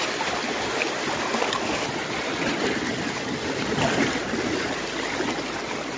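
Small sea waves lapping and washing over shoreline rocks, a steady rushing wash with no distinct splashes.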